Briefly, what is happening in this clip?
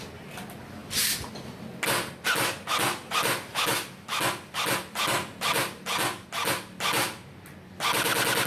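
Double Eagle UMP45 airsoft electric gun (AEG) firing.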